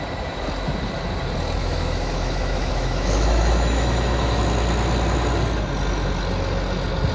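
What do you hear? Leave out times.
Case IH Magnum 275 tractor's diesel engine running steadily at idle just after being started, a deep rumble that swells a little in places.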